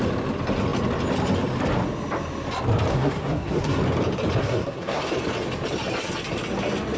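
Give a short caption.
Heil Rapid Rail automated side-loader garbage truck on a Crane Carrier LET2 chassis working a curbside pickup: its engine running under load while the truck stops and moves along. High squeals from its brakes as it comes to a stop. The brakes are squeaky.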